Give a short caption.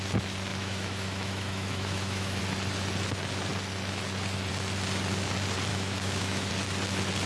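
Surface noise of an old film soundtrack with no speech: a steady hiss over a low hum, broken by scattered clicks and pops.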